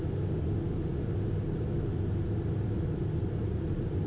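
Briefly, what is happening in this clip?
Steady cockpit noise of a Cessna Citation Mustang light jet in flight: a dense low rumble of airflow and its twin Pratt & Whitney PW615F turbofans.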